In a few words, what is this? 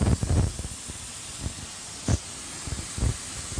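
air blow gun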